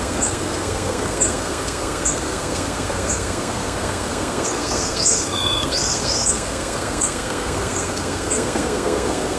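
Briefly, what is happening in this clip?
Long-tailed tits calling: thin, very high, short notes scattered throughout.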